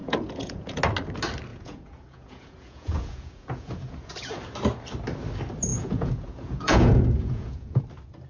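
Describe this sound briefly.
Clicks, rustles and knocks of someone getting into the cab of a VW T3 van.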